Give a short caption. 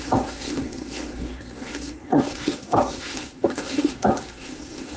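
Cake batter being stirred by hand in a bowl, the utensil knocking against the bowl in about a dozen irregular clicks, some with a brief ring.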